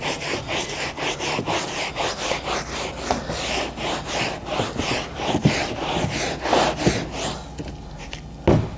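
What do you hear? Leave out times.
A hand brush scrubbing a carpeted car floor mat in rapid back-and-forth strokes, working a sprayed-on carpet cleaner into the fibres.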